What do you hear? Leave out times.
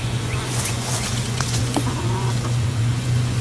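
New Hampshire Red hens clucking softly as they forage, over a steady low hum.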